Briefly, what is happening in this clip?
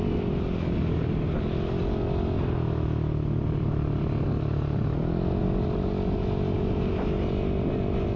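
Yamaha Aerox 155 scooter engine running at road speed, its note dipping and rising again several times as the throttle is eased and reopened, with wind buffeting the microphone.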